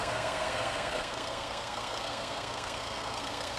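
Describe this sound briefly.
Pierce fire engine's diesel engine idling steadily.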